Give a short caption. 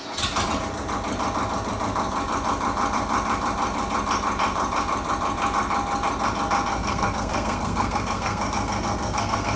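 Ford 1700 tractor's three-cylinder diesel cranking on the starter.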